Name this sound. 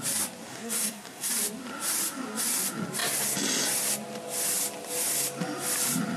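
airbrush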